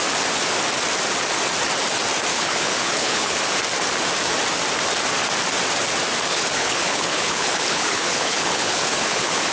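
Steady rain falling on wet concrete pavement: an even hiss with scattered faint drop ticks.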